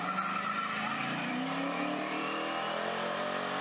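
Dodge Challenger's engine revving hard, its pitch climbing steadily from about a second in as the rear tyres begin spinning into a burnout.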